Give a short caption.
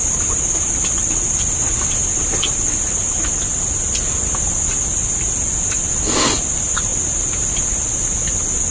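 Steady, high-pitched chorus of insects.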